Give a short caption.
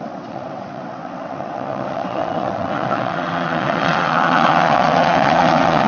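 Rally cars driven hard on a gravel stage, passing one after another with engines at high revs, swelling as each car comes by and fading as it goes.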